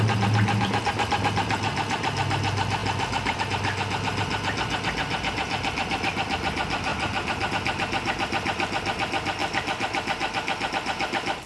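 Chatter Duck remote-controlled mallard hen decoy running on its continuous setting, a rapid, steady mechanical chattering of about six pulses a second as it churns and splashes the water. This setting is meant to give the sound of flapping wings. It cuts off suddenly near the end.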